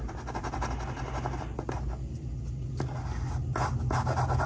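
Fingertips and metal tweezers rubbing and pressing a paper sticker down onto a planner page: soft scratchy rustling with a few light ticks. A low steady hum underneath stops just before the end.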